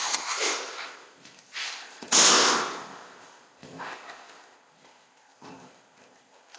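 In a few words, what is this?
balloon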